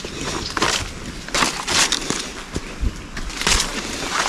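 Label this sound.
footsteps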